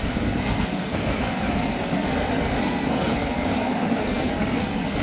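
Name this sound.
freight train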